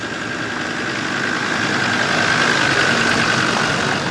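Land Rover 4x4 driving slowly past close by, its engine noise swelling to its loudest about three seconds in and then easing off, with a steady high whine throughout.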